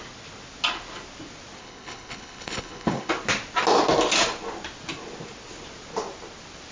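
Scattered clicks and plastic knocks from hands handling a Zelmer electric grill at its side control and plug, with a cluster of louder knocks about halfway through.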